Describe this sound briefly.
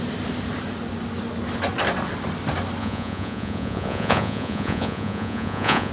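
Caterpillar 320D excavator's diesel engine running steadily under digging load.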